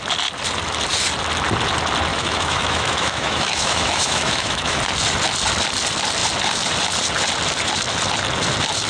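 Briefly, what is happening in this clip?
Cherry tomatoes and fish cubes sizzling and crackling in oil in a hot frying pan while being stirred.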